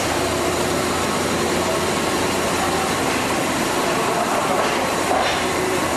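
JR East E259 series Narita Express electric train starting off slowly and pulling away, a steady running noise with the wheels on the rails: the low-speed test start that confirms the uncoupling is complete. The sound carries the echo of an underground station.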